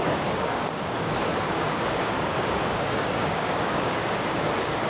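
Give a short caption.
Rocky mountain creek rushing and splashing over boulders in small cascades: a steady roar of running water.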